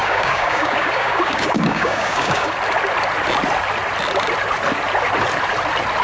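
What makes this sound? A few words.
river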